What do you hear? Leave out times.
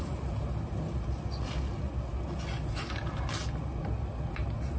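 Water at a rolling boil in a stainless steel pot, a steady bubbling rumble, as eggs are lowered in on a ladle that knocks lightly against the pot a few times.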